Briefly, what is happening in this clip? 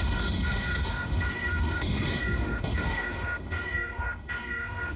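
Mixed freight cars rolling past at a level crossing: a steady rumble of wheels with clickety-clack over the rail joints. A crossing bell rings steadily over it.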